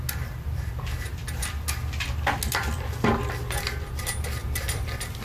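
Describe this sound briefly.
Steel cogs of an 11-speed 11-50 bicycle cassette clinking and clicking as they are slid by hand onto the rear hub's freehub body: light metallic taps throughout.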